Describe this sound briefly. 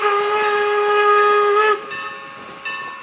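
Steam locomotive whistle from a double-headed pair of Strasburg Rail Road steam engines, blown as four loud, steady blasts with brief breaks between them, sounded for a road grade crossing. A fainter, higher whistle sounds briefly just before, and the engines' exhaust chuffing runs underneath before and after the blasts.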